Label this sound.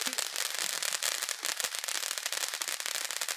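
firework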